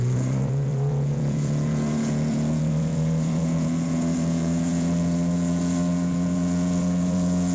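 Small tiller outboard motor on an inflatable boat revving up at the start, then running steady at high revs at full throttle.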